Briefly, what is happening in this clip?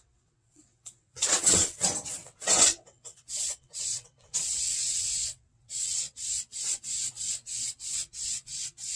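Aerosol can of Dupli-Color vinyl and fabric paint spraying in repeated short bursts of hiss.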